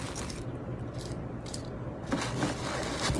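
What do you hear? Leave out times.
Rustling and crinkling of red shredded paper filler, tissue paper and the filler's plastic bag as hands pack soap bars into a box, in several separate bursts with a few light taps between.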